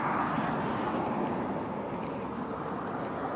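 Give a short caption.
Road traffic.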